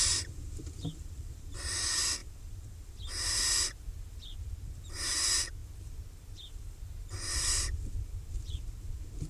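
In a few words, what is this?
barn owl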